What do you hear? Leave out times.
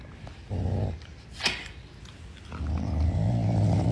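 Caracal growling over its raw chicken-wing meal.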